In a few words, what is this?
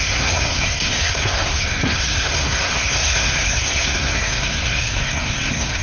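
frying food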